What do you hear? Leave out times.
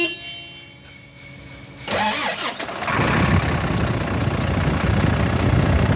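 A short pitched beep.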